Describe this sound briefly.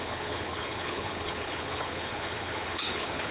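Zwick tensile testing machine running as it loads slackline webbing.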